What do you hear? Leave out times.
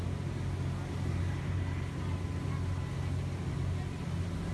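A boat's engine running steadily under way, a deep even drone, with the rushing of its churning wake and a faint steady whine above.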